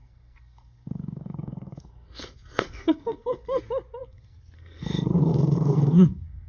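Small shaggy dog growling low at its food bowl while it eats: one growl about a second in, a louder one about five seconds in that bends upward at its end, with chewing crunches and a quick run of six short rising-and-falling vocal notes between them.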